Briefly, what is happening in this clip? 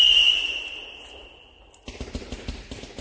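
Fireworks going off in dense, rapid volleys of crackling bangs that come in several bursts, each starting and stopping abruptly.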